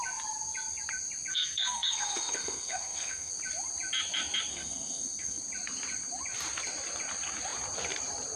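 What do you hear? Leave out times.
Steady high-pitched insect drone with birds calling over it.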